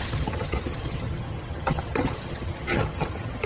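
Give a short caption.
Flames in an aluminium foil tray smothered with a wet tissue.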